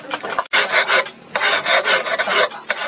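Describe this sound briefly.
Hand file scraping across the steel of a machete blade forged from a car leaf spring, in quick repeated strokes.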